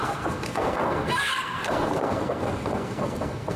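Wrestlers' strikes and bodies landing in a wrestling ring: several sharp thuds over the seconds, with a shout about a second in and voices underneath.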